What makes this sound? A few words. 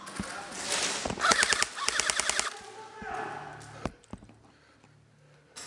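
airsoft gun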